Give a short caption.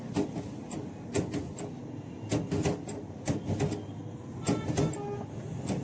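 Manual lever-press french fry cutter clacking as potatoes are pushed through its blade grid.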